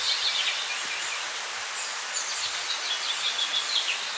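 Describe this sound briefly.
Wild birds calling over a steady outdoor hiss.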